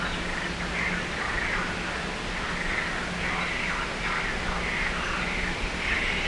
north from Funchal, levada towards Monte - frogs 1
lots of big frogs croaking in a stream a few meters below in a stream.